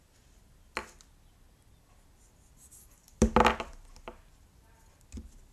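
Handling noises from an air pistol with a pressure gauge: a sharp click about a second in, a loud sharp double knock with a brief ringing tail about halfway, and a softer knock near the end.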